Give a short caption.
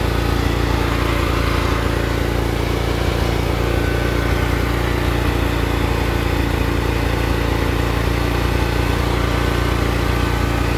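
Lawn tractor engine running steadily at a constant pitch while the tractor drives along, heard close up from the seat.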